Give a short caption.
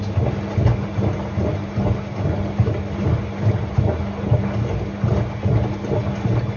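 Bosch WFCX 2460 front-loading washing machine tumbling a wet blanket in its drum during the wash.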